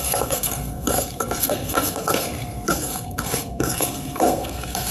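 A metal spoon stirring lobster salad in a stainless steel mixing bowl, folding in mayonnaise, with irregular scrapes and clinks against the bowl. The loudest clink comes about four seconds in.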